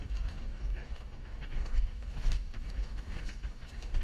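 A rail-guided bobsled (mountain coaster) running fast down its steel tube track: a continuous heavy rumble of the wheels with irregular rattles and clacks, and wind buffeting the microphone.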